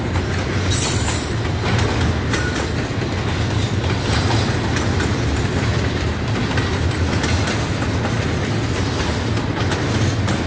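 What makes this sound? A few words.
freight train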